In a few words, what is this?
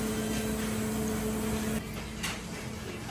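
machine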